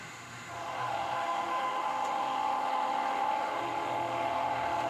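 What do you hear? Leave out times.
Approaching freight train.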